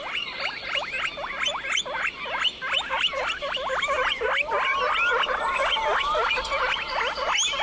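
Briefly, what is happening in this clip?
Guinea pigs squeaking.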